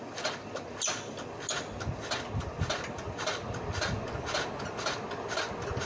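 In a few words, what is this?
engine repair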